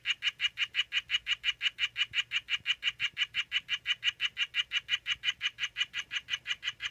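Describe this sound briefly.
Oophaga sylvatica poison dart frog calling.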